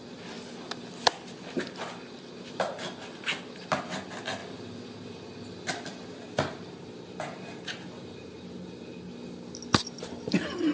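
A Ragdoll kitten scrabbling inside a cardboard box: irregular scratches and taps of its paws and claws on the cardboard, with a sharp knock about one and a half seconds in.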